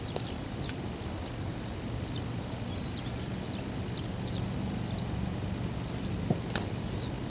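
Small birds chirping, with short high notes scattered throughout over a steady low rumble. Two sharp clicks, about half a second in and about six and a half seconds in.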